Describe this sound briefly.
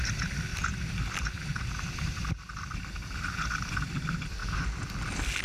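Jet ski engine running at speed with water rushing and spray splashing against the camera.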